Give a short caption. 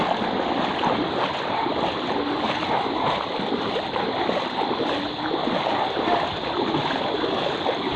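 Legs wading through floodwater: steady splashing and sloshing of moving water.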